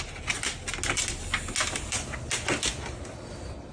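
A quick, irregular run of sharp clicks and taps, about a dozen within two and a half seconds.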